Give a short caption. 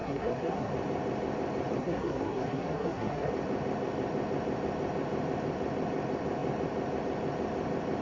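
Narwal Freo base station washing the docked robot's mop pads: a steady motor hum with the spinning mops scrubbing, running on until the wash cycle finishes.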